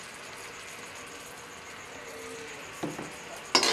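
A paneer, milk and condensed-milk mixture cooking in a metal kadhai with a faint, steady sizzle. About three seconds in, a metal spatula knocks and then scrapes loudly against the pan as stirring starts.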